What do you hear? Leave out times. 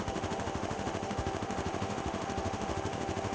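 Topland 5 HP single-cylinder diesel engine running steadily under load, driving a water pump, with a rapid, even firing beat.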